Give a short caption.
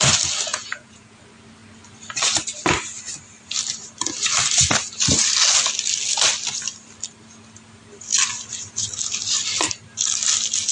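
Clear plastic packing bags crinkling and rustling as they are handled inside a cardboard box, with irregular sharp clicks and knocks.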